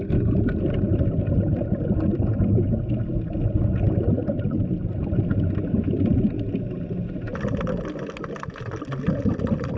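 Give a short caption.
Underwater water noise heard through an action camera's housing during a scuba dive: a dense, low, churning rumble and gurgle.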